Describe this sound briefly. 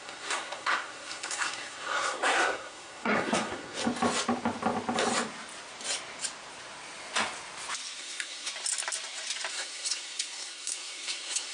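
Wooden box parts handled and set down on a wooden workbench: scattered knocks and clicks.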